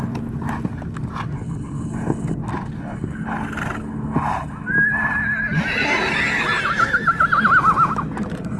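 Wild stallions fighting: hooves thud and scuffle on stony dirt throughout. About halfway through, one stallion gives a long whinny of about three seconds that starts steady, then wavers and drops slightly in pitch.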